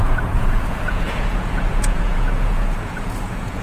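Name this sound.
traffic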